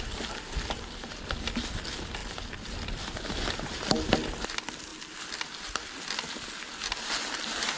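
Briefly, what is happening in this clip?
Bicycle on the move: tyres rolling with a steady crackling noise and scattered clicks and rattles.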